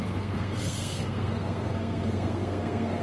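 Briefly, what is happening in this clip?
CrossCountry HST passing at speed: a steady heavy drone of a class 43 power car's diesel engine over the rumble of wheels on rail.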